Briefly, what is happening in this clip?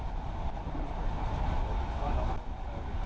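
Passenger train running at speed, heard from inside the carriage: a loud, steady rumble of wheels on rail with heavy low-end running noise.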